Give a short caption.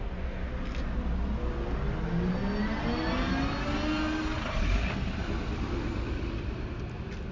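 A city bus pulling away from the stop.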